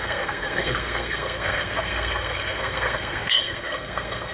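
Hot oil sizzling steadily in a frying pan, with one sharp clink about three and a half seconds in.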